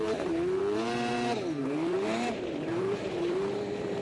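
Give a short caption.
Arctic Cat M1000 snowmobile's two-stroke engine running under load in deep powder, its revs rising and falling again and again.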